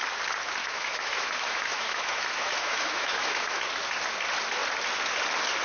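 Large audience applauding: a steady, dense clatter of many hands clapping.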